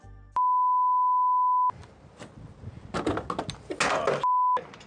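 A steady, single-pitch censor bleep held for about a second and a half, then a run of irregular knocks and clatter, then a second, brief bleep near the end.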